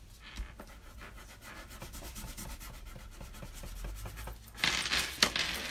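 Pen tips rubbing and scratching on paper in quick back-and-forth colouring strokes, with a louder stretch of scrubbing about four and a half seconds in that holds one sharp click.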